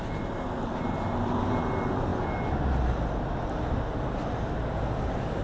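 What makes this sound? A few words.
reversing beeper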